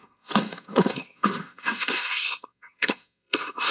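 An aluminium pot and the bowl of bait set in its mouth being handled: three sharp knocks or clinks, with stretches of scraping and rustling between them.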